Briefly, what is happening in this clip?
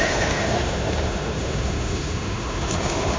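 Whine of the Tamiya Super Levant XB's brushless electric motor, rising and falling in pitch again and again as the RC truck speeds up and slows across the grass.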